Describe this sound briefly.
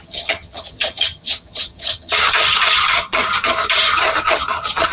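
Hand wire brush scrubbing rust and caked dirt off a small rusty metal part: a rapid scratching of many short strokes, with three louder stretches of fast, continuous scrubbing.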